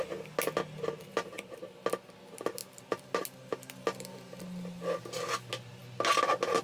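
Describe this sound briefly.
Cordless impact driver run in short bursts, backing out small screws from a plastic tool housing, with clicks and clatter of the tool being handled between runs.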